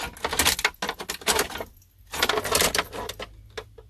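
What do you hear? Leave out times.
Keys jangling and clicking in the ignition lock of a Kia as the key is worked, in several short rattles. The ignition has been playing up.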